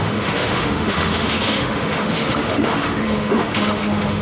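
Knife cutting pancetta on a wooden board: irregular knocks and scrapes, over a steady low hum.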